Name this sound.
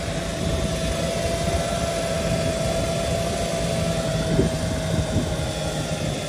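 car engine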